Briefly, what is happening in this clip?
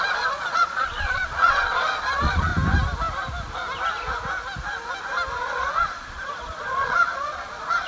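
A large flock of geese honking continuously as it flies overhead, many overlapping calls at once.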